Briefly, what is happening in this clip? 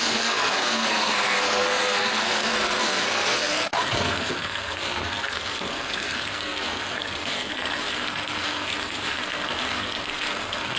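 Electric pepper-peeling machine running, its stainless-steel drum churning soaked peppercorns in water.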